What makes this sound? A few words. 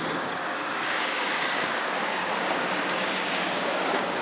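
freight train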